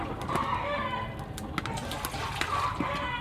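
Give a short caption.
Chickens clucking again and again, with a few sharp clicks in between.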